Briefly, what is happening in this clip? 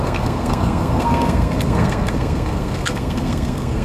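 Dogs chewing and crunching raw whole fish.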